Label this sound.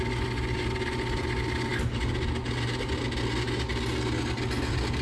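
motor base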